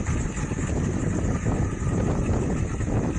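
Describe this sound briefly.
1993 Ford F250's 7.3-litre V8 diesel engine idling.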